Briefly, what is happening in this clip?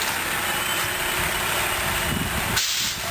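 Steady rushing noise of a pickup truck fire.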